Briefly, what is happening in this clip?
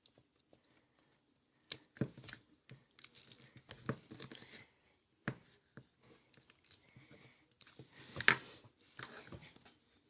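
Fingers poking and squeezing stretchy slime in a plastic tub.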